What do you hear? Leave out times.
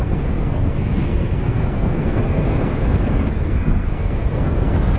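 Steady wind rushing over the microphone of a rider on a Hero Honda CBZ motorcycle at highway speed.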